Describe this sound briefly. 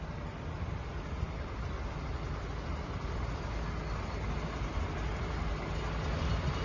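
MAN TGA 26.350 tipper truck's inline-six diesel engine idling steadily.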